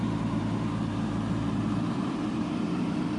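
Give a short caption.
JCB 3DX backhoe loader's diesel engine running steadily as the backhoe arm digs soil and rubble.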